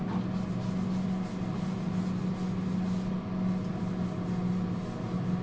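A metal scouring pad scrubbing back and forth across a steel flat top griddle wet with lemon juice, a steady rasping rub. It sits over a steady low hum.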